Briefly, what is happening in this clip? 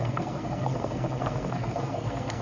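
A pot of mutton nihari stew at a rolling boil, bubbling with many small irregular pops.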